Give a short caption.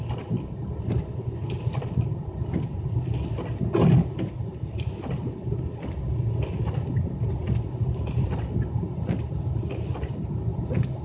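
Windshield wiper blades swishing across a snowy windshield, each stroke a short loud swish.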